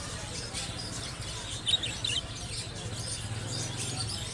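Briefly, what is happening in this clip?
Caged budgerigars chirping: many short, high chirps scattered throughout, over a steady low hum and background murmur.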